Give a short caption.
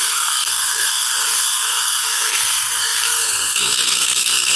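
Electric toothbrush buzzing steadily with a high whirr while held against a cat's mouth.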